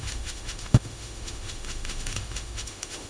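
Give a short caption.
Small clicks and scrapes of hand assembly: a small screw and a makeblock geared motor's housing being handled and a screwdriver turning the screw.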